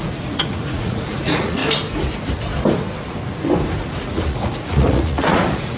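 Hushed snooker arena: low, steady room tone broken by a few short, sharp clicks, the loudest about one and a half and two and a half seconds in, and a brief noisy sound near the end.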